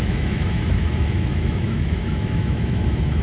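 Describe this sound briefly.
Steady low cabin noise inside a Boeing 787-8 during the climb after takeoff: its Rolls-Royce Trent 1000 engines running at climb power, with the rush of air past the fuselage.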